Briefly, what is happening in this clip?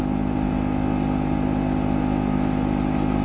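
Steady machine hum with several constant low tones.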